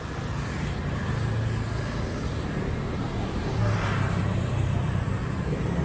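Road traffic: a motor vehicle's engine running steadily close by, with a vehicle swelling past about three and a half seconds in.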